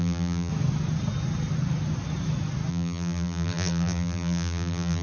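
Steady low engine rumble, with two short sharp clicks a little under four seconds in.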